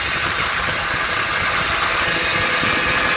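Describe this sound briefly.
Several Puch mopeds' two-stroke engines running at riding speed, heard from one of the moving mopeds. The engine note holds steady, with a few shifts in pitch along the way.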